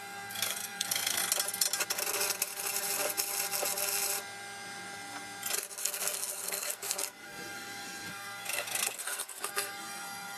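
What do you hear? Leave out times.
Stick-welding arc crackling and hissing as the electrode burns.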